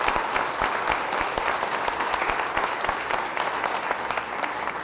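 A crowd applauding, many hands clapping at once in a dense, steady patter.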